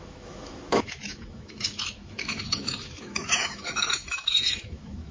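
Metal 3D-printer parts, an aluminium extrusion and a metal mounting plate, being handled: one sharp knock about half a second in, then a run of light metallic clinks and rattles.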